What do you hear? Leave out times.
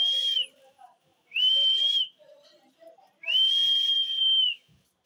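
Alexandrine parakeet giving loud whistled notes.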